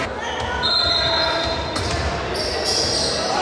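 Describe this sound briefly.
Volleyball rallies in a large, echoing gym: the ball is struck and thuds, and players and spectators break into several bursts of shouting and cheering as points are won.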